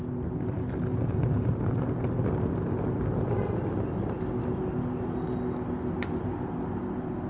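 A vehicle running with a steady low hum. A broad rumble swells and fades in the middle, and there is a sharp click at the start and another about six seconds in.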